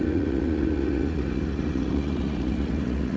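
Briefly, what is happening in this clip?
Sport motorcycle engine heard from the rider's seat.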